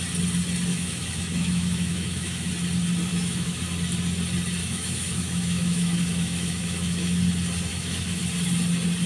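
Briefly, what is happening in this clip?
Kubota rice combine harvester running as it cuts and threshes, a steady mechanical whirring over a low hum that swells and dips unevenly.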